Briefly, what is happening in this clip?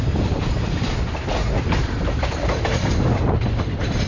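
Indian Railways express train running at speed, heard from beside an open coach window: a loud steady rumble of wheels and running gear, with frequent irregular clicks of wheels passing over the track.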